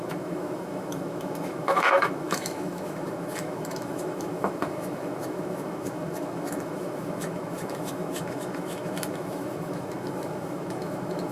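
Small metal parts of a round baitcasting reel clicking and clinking as it is taken apart by hand with a screwdriver: a short cluster of sharp clatters about one and a half seconds in, a couple of single clicks near five seconds, then faint light ticking.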